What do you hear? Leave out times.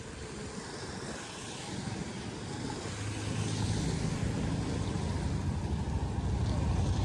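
Motorcycle running along a wet road amid tricycle and car traffic.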